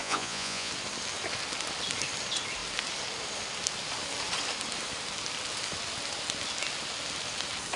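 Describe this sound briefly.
A wood fire crackling faintly under shrimp roasting on a flat stone, with scattered small pops and ticks.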